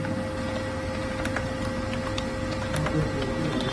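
Computer keyboard being typed on: faint, irregular keystroke clicks over a steady background hum.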